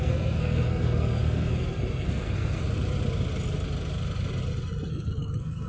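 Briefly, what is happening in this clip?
John Deere 5050D tractor's three-cylinder diesel engine working under load as it drags an implement through sandy soil.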